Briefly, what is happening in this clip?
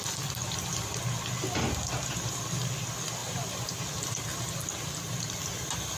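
Potato-and-onion pakoras deep-frying in hot oil in a pot: a steady sizzle full of small pops and crackles, with a spoon stirring and turning them in the oil.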